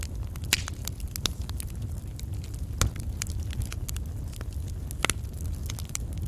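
Wood fire burning, with frequent sharp crackles and snaps over a steady low rumble of the flames; three louder pops stand out, about half a second in, near the middle and past the middle.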